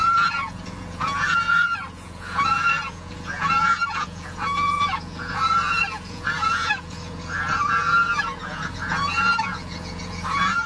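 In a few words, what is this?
goose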